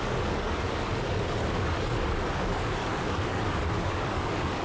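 Fast-flowing river water rushing and cascading over rocks close by, a loud, steady rush of water.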